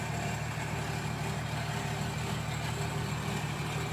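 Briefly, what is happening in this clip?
Toyota Land Cruiser hardtop's engine running steadily at low revs.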